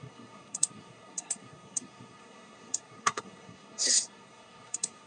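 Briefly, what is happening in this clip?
Computer mouse buttons clicking, single and double clicks at irregular moments.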